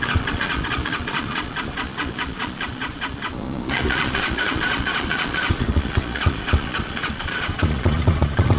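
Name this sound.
motorcycle engine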